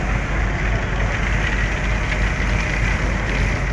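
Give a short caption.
Diesel locomotive idling, a steady engine drone with no change in pitch.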